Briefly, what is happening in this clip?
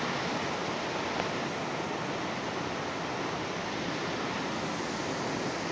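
Steady, loud rush of a large waterfall's falling water.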